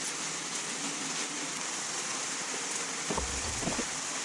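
Steady hiss of heavy rain, with a few soft knocks a little before three and a half seconds in as the plastic scooter covers are handled and wiped.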